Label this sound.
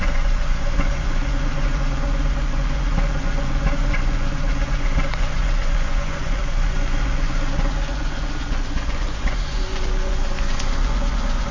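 car exhaust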